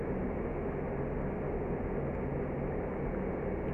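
Steady background noise, even and unchanging, with no distinct sounds standing out.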